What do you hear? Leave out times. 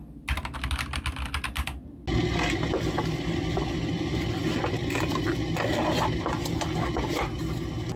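Computer keyboard typing, clicking keystrokes in bursts.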